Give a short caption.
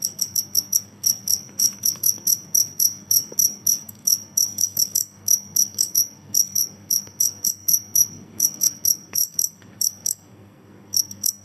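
A male genggong cricket singing by rubbing its raised forewings together.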